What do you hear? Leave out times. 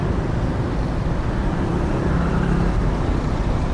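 Busy city street traffic, mostly motorbikes with some cars and a bus, heard from among the moving traffic as a steady low rumble.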